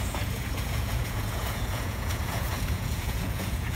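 Steady low wind rumble on a phone's microphone, even in loudness throughout.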